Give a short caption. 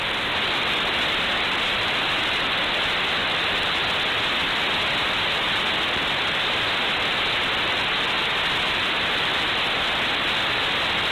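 Loud steady static hiss from an 808 keychain camera's recording, unchanging throughout, with no motor or propeller tone heard through it.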